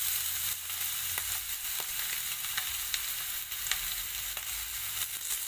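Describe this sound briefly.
Thick bone-in beef steak searing in hot oil in a black skillet: a steady sizzle with frequent small crackles and pops.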